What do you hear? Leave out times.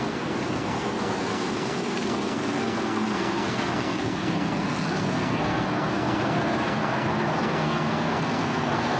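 A pack of street stock race cars running flat out on a dirt oval. Their engines blend into one continuous loud roar, with pitches that rise and fall as the cars accelerate and lift through the turns.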